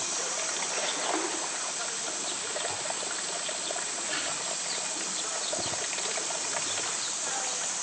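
Steady high-pitched drone of cicadas in summer, with water sloshing and lapping as a polar bear swims in a pool.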